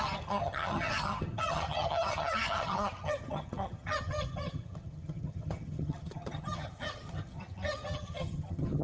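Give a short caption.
A flock of domestic geese honking, many birds calling at once in loud bouts separated by short lulls.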